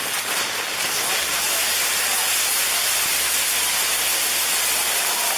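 Ground fireworks burning, the fountains of a firework wheel giving a steady, dense hiss with a fine crackle.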